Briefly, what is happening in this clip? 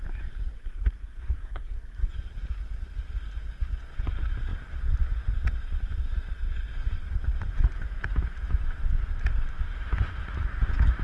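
Low rumbling noise of wind buffeting the microphone, broken by frequent knocks and jolts.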